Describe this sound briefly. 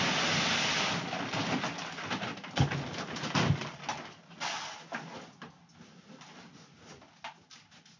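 Grain feed pours from a feed bag into a plastic drum.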